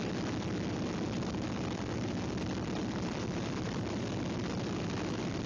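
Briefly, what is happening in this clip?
Vintage open-cockpit biplane's engine and propeller running steadily in cruising flight, a loud, even drone. Heavy wind rush over the microphone from the open cockpit's slipstream is mixed in.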